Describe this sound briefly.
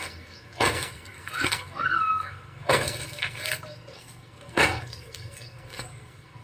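Axe chopping dry firewood, splitting thin sticks on the ground.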